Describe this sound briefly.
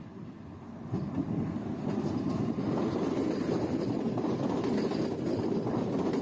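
A Newag Impuls 45WE electric multiple unit rolls past close by on the station track.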